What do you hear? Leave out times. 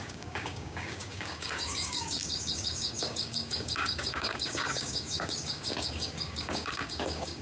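Sharp clicks and taps of small metal motor parts being handled and set down on a table. Birds chirp in the background.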